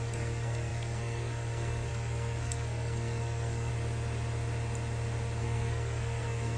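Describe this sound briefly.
Steady mechanical hum of a running motor, even throughout, with a few faint taps of a spatula against the pan.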